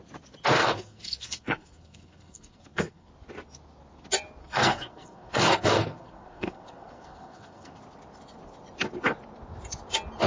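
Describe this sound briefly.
Small metal lamp parts and hand tools clicking and clinking as a table lamp is taken apart by hand and pieces are set down on a plywood table.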